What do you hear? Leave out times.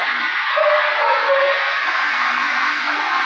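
Dogs barking in a shelter kennel block: about nine short, sharp barks, some single and some in quick pairs, at irregular intervals over a steady background hiss.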